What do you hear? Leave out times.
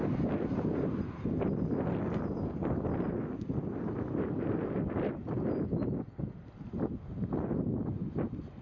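Wind buffeting the microphone of a camera on a moving bicycle.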